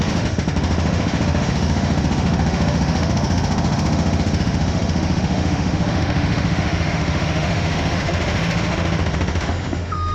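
A skid steer's hydraulic breaker hammer pounds a 10-inch concrete slab, loud and continuous with rapid hammering. It stops about nine seconds in, leaving the loader's engine running, with a brief beep just after.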